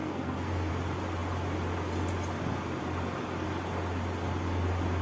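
Steady low hum with an even hiss over it, like a running fan or appliance, and a couple of faint light ticks about two seconds in.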